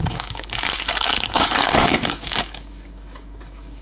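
A trading-card pack wrapper being torn open and crinkled in the hands, a dense crackling that stops about two and a half seconds in.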